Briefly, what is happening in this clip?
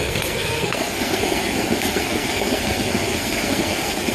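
Steady rush of a small, fast-flowing stream running white over a drop.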